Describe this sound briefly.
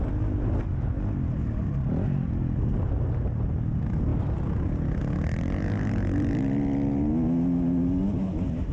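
Motocross bike engine heard from the rider's helmet, its revs rising and falling over and over as the rider throttles on and off, with heavy wind rush on the microphone.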